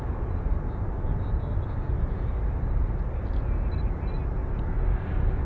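Airbus A321-231 airliner arriving, its IAE V2500 turbofan engines a steady, even roar.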